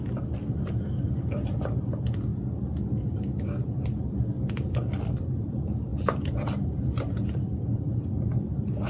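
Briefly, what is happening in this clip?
Sleeved photocards being flicked through and pulled from a card storage box: scattered soft clicks and plastic rustles over a steady low hum.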